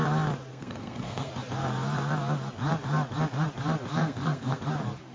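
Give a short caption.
Small two-stroke chainsaw engine running and revved. The buzz rises and falls.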